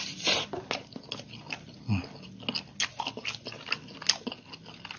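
Someone biting and chewing a toasted garlic-bread tuna sandwich, a run of irregular crisp crunches from the toasted crust. About two seconds in there is a short low hum that falls in pitch.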